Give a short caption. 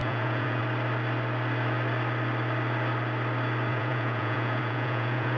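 Metal lathe running at about 800 RPM with a boring bar cutting a bore in 416 stainless steel.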